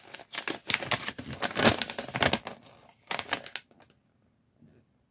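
Paper LEGO instruction sheet being unfolded and smoothed flat: a quick run of crinkling paper rustles for about three seconds, then two shorter rustles.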